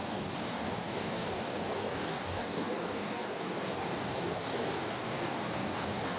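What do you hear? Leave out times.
Steady, even rushing noise with no clear rhythm or pitch.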